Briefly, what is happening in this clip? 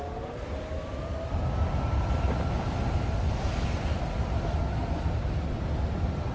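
Hurricane wind and driving rain blowing hard as a steady, loud noise.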